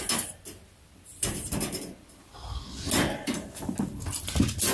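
Wire dog crate door being unlatched and swung open: scattered metal rattles and clicks, the loudest a sharp clank about three seconds in, with a cluster of clicks near the end.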